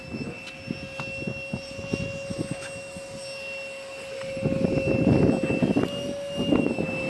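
Model A-4 Skyhawk jet flying high overhead on its maiden flight, its engine giving a steady high whine. Gusts of low rumble grow louder about halfway through.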